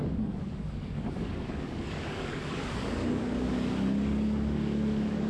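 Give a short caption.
Jet ski engine running at speed across choppy water, with wind buffeting the microphone and spray hissing.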